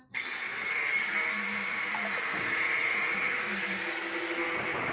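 Angle grinder with a cutting disc switched on just after the start and then running steadily at speed, a continuous high whine with hiss over it.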